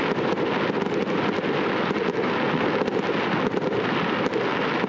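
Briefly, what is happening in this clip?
Aerial fireworks display.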